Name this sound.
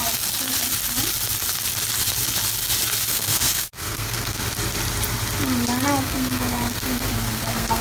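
frying food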